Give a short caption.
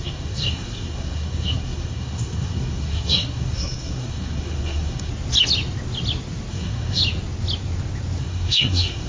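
Small songbird chirping over and over in short, high chips at uneven intervals.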